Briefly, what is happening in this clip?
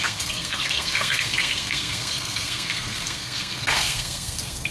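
Carrot and a whole onion frying in hot linseed and sunflower oil in a kazan: a dense sizzle with fine crackling that swells and eases. The vegetables are fried to take the excess smell out of the oil.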